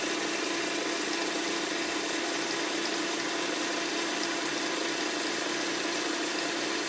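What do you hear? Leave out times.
Small 180x300 benchtop metal lathe running steadily, spindle turning a long shaft between centres while the tool cuts a long taper; a constant mid-pitched hum from the motor and drive with a hiss over it.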